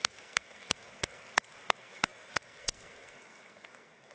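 Sharp, loud hand claps close to a podium microphone, about three a second, stopping about three seconds in, over audience applause that then dies away.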